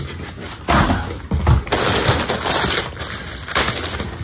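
Packaging crinkling and rustling as items are handled and pulled out of a cardboard box, with a sharp knock about a second in and another just before the end.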